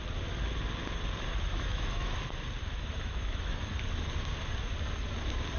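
Motorcycle moving slowly through traffic in heavy rain: a steady low rumble of engine and wind on the microphone over the hiss of rain and wet road, with a few sharp ticks.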